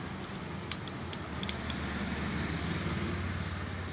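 A steady low mechanical hum in the background, a little louder in the second half, with a few light metal clicks of a spanner working on the end cover of a desert-cooler motor, the sharpest about a second in.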